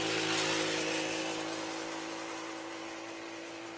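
1966 Honda P50 moped's 50cc four-stroke engine passing close by, loudest about half a second in, then fading steadily as the moped rides away.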